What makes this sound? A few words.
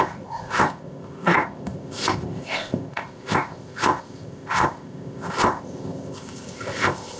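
knife chopping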